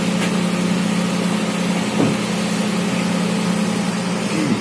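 Steady low hum over a constant hiss from running kitchen equipment.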